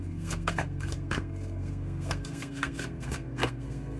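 A deck of tarot cards being hand-shuffled: irregular soft clicks and slaps of the cards, a few each second, as they are cut and pushed through one another.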